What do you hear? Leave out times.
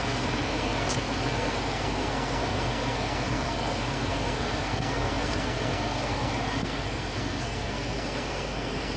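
Egg rolls frying in oil in a nonstick pan, with a steady sizzle over a low hum.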